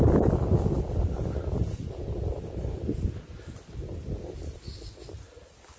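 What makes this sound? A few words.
wind noise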